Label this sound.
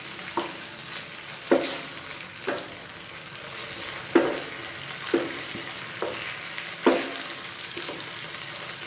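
frying pan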